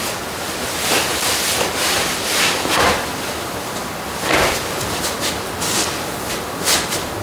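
Jacket fabric swishing and rustling as the wearer raises, spreads and lowers his arms, with two sharper swishes about two and a half and four seconds in.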